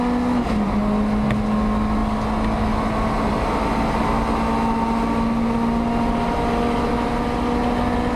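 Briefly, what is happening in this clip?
A VW Polo 86C hillclimb race car's four-cylinder engine, heard from inside the stripped cabin. It is held at steady revs.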